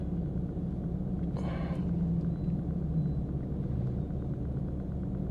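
Steady low rumble of a car, heard from inside the cabin, with a faint short sound near the start and a brief rustle about one and a half seconds in.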